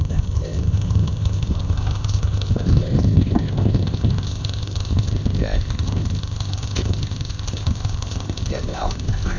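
A vehicle engine idling steadily under low, broken-up voices, with a sharp metal click about six and a half seconds in.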